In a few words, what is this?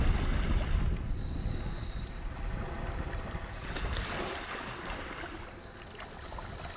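wind and water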